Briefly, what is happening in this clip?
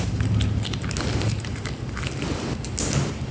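Clear purple glitter slime being stretched and pulled apart by hand, giving faint sticky crackles and small pops.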